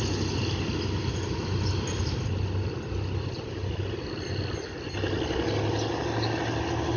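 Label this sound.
train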